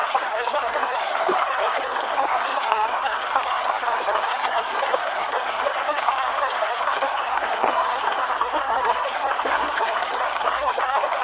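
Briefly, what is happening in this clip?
Spring-fed stream rushing steadily, an even, unbroken sound of running water.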